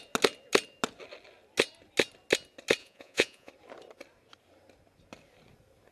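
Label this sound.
paintball marker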